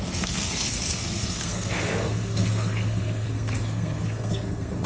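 Steady watery noise, with a low steady hum joining about two seconds in.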